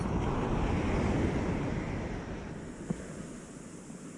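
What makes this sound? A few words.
ocean surf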